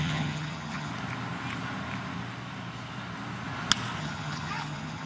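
Steady ballpark background sound during a baseball broadcast, with one sharp crack about three and a half seconds in: a bat hitting a pitch on the ground.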